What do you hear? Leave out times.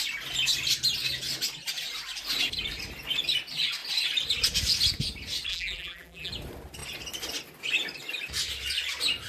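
Budgerigars chattering.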